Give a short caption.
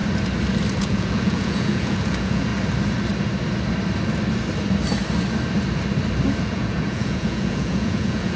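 Freight train tank cars rolling steadily past a grade crossing: a continuous rumble of steel wheels on the rails, with a few faint clicks.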